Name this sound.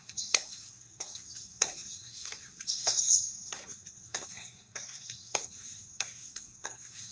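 footsteps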